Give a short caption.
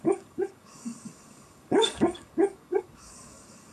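German shepherd barking in her sleep while dreaming.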